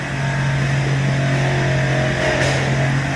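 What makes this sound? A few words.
engine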